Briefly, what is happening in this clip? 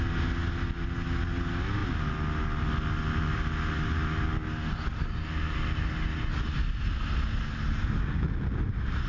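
Stock Bajaj Pulsar 200 single-cylinder four-stroke engine with an aftermarket exhaust, run hard at racing speed.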